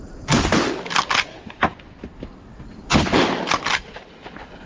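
A shotgun fired twice, about two and a half seconds apart. Each shot is followed by a few sharp clicks.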